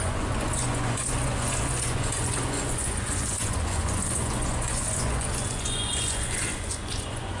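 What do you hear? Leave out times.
Wet, squishy clicks of fingers mixing and squeezing cooked rice with curry on a steel plate, along with chewing.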